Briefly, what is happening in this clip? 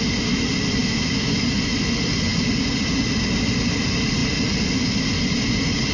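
AH-64A+ Apache attack helicopter's twin T700 turboshaft engines and main rotor running steadily on the ground: a steady high turbine whine over a heavy low rumble.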